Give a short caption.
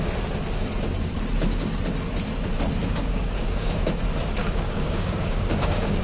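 Cabin noise of a bus driving over a broken, potholed road. The engine runs with a steady low rumble, and the body and fittings keep rattling with frequent sharp knocks.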